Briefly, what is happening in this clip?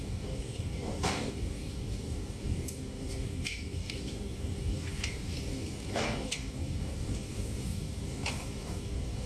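Plastic toy trucks being handled, with scattered light clicks and knocks of hard plastic, over a steady background hum.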